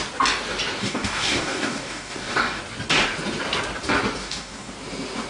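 A dog's claws clicking and tapping on a parquet floor as it walks about searching, with one sharper knock about two and a half seconds in.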